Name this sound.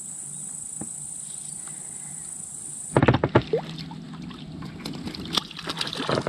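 water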